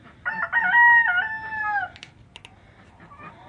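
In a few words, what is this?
rooster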